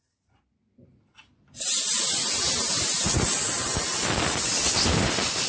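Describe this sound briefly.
Compressed-air blow gun blasting out a chainsaw bar.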